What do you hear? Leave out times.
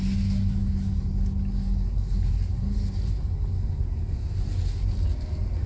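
Steady low rumble of a car driving, engine and tyre noise heard from inside the cabin, with scattered small knocks.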